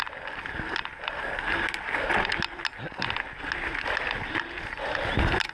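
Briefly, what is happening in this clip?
Mountain bike ridden fast over a gravel and dirt trail, heard from a camera on the rider: a steady rush of tyre noise on loose ground with a rapid, uneven run of clicks and rattles from the bike over bumps.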